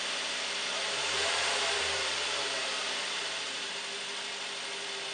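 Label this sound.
car engine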